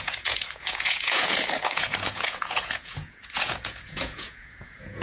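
Foil trading-card booster-pack wrapper crinkling as Pokémon cards are handled and laid down onto piles: irregular rustles and scrapes that die down near the end.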